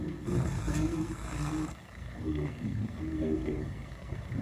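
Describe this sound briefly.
A man's low voice speaking quietly.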